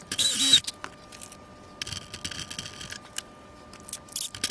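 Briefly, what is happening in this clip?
Hand work on a model airplane wing: irregular scraping, clicking and rattling of tools and small parts being handled, with a few louder scrapes.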